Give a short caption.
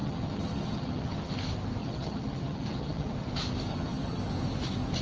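Insects, likely crickets, trilling steadily and high-pitched over a faint low hum.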